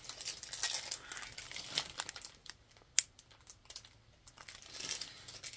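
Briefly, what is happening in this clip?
Thin clear plastic bags holding earrings crinkling as they are handled.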